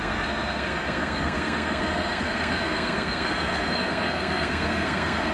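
Class 66 diesel-electric freight locomotive passing with its two-stroke V12 diesel engine running, a steady high whine over the rumble, followed by the continuous rolling rumble of its freight wagons on the rails.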